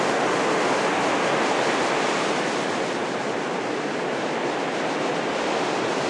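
Ocean surf breaking: a steady, even rush of whitewater with no separate crashes standing out.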